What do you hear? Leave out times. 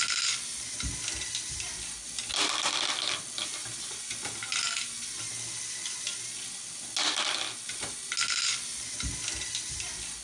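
Motor-driven Lego Technic ball contraption module running.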